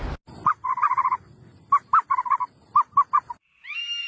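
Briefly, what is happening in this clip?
A run of separate animal calls.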